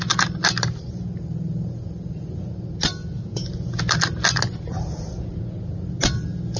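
Suppressed .22 rimfire bolt-action rifle fired twice, about three seconds apart, each shot a single sharp crack. About a second after each shot comes a quick run of three or four metallic clicks as the bolt is worked to eject and chamber the next round. The AB Suppressors AH6-Littlebird suppressor keeps the shots quieter than a BB gun.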